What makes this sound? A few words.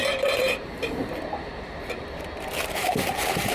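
spoon and jar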